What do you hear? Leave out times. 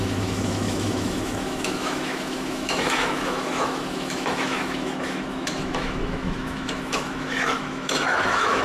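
Flat metal spatula stirring and scraping a thick curry frying in a pan.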